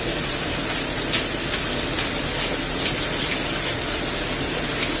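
Pork belly steaks sizzling gently in olive oil in a frying pan: a steady, quiet hiss, with a few faint clicks as peppercorns are ground over them.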